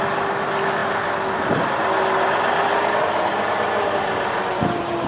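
Diesel farm tractor engine idling with a steady hum.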